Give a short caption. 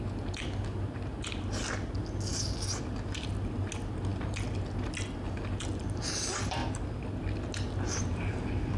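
Close-up chewing and biting of chicken curry on the bone.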